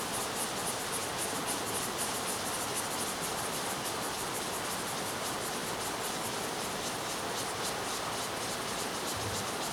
秀姑橋, Rueisuei Township - Cicadas and streams
Cicadas sound, The sound of streams
Zoom H2n MS+XY
Rueisuei Township, Hualien County, Taiwan